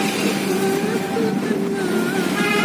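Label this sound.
car horn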